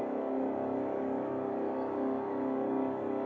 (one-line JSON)
{"title": "Kapucijnenvoer, Leuven, Belgien - Leuven - Anatomisch Theater - sound installation", "date": "2022-04-23 16:50:00", "description": "Inside the historical dome building - the sound of a sound installation by P. Sollmann and K. Sprenger entitled \"modular organ system\" - a part of the sound art festival Hear/ Here in Leuven (B).\ninternational sound scapes & art sounds collecion", "latitude": "50.88", "longitude": "4.69", "altitude": "24", "timezone": "Europe/Brussels"}